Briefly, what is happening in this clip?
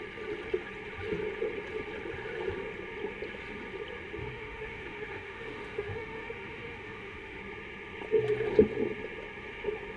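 Underwater sound of a swimming pool heard from the bottom: a steady hum and hiss of the water, broken by several muffled low thumps from water disturbed above.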